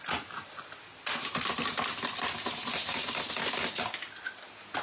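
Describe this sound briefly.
Radishes being sliced on a handheld plastic mandoline slicer: runs of quick rasping strokes as the radish is pushed back and forth across the blade, in three bursts with short pauses between.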